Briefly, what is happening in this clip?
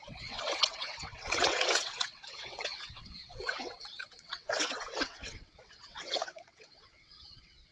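Shallow water sloshing and splashing in irregular bursts around a wading angler, with a few sharp clicks.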